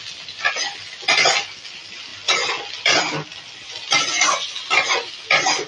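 A metal spatula stirs and scrapes potato and cauliflower pieces around a non-stick wok, in about ten separate strokes, over the light sizzle of the vegetables frying.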